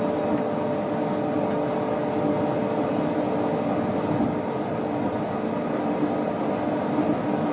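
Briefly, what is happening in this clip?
Cabin of a Yurikamome rubber-tyred automated guideway train running on its concrete guideway: steady rolling noise with a low electric whine.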